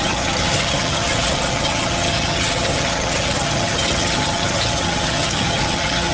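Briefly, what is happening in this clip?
1938 Fordson N tractor's four-cylinder side-valve engine running steadily under load, pulling a trailed plough through the soil.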